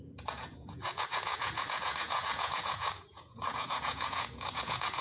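Plastic toy knife sawing back and forth into a play-food toy orange, a rapid scraping rasp, in two spells with a short break about three seconds in.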